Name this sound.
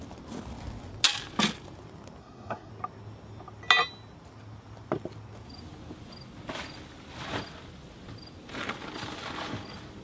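hose spray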